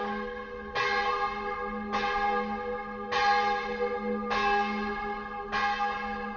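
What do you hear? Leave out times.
A single bronze church bell, bell 4 of a six-bell peal, swinging and rung alone.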